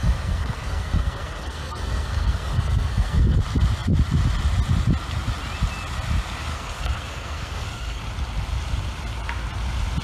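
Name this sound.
wind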